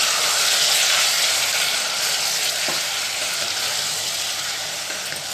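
Raw chicken pieces sizzling in hot oil in an aluminium pot, stirred and turned with a plastic spatula. The sizzle is a steady hiss that eases slightly toward the end.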